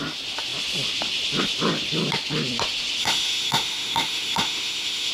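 Six quick, evenly spaced strikes of a hand tool, about two a second, each with a short ring, preceded by softer rustling scrapes. A steady high drone of insects runs underneath.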